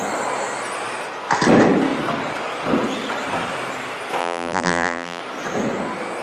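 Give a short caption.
Several electric 2WD RC buggies racing: high motor whines rise and fall as they accelerate and brake, over steady tyre and drivetrain noise, with sharp clacks now and then from landings and hits on the track.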